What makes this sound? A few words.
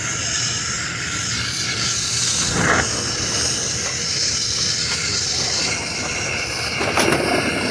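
garden hose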